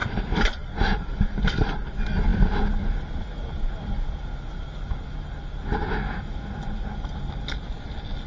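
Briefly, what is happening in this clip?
Street traffic running steadily.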